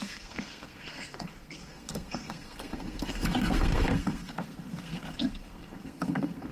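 Parrots tapping and scratching on a caravan's roof and solar panel: a faint, irregular patter of small clicks like rain on the roof, with a louder rustle about three and a half seconds in and faint bird calls.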